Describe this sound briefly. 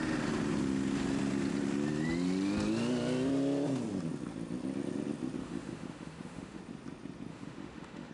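Motorcycle engines running and being revved, the pitch rising and falling repeatedly.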